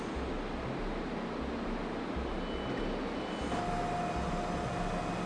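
S-Bahn train at an underground platform: steady train noise, with a steady high tone coming in about two-thirds of the way through.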